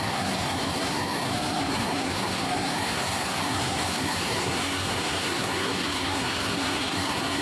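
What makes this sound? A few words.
wood chipper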